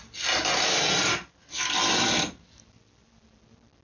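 Two bursts of rubbing or scraping noise close to the microphone, each about a second long, the second a little shorter.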